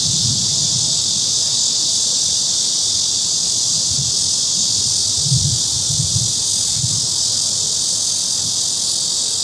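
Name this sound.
cicada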